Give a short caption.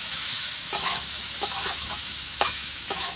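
Amla (Indian gooseberry) pieces frying in hot mustard oil in a metal karai, with a steady sizzle.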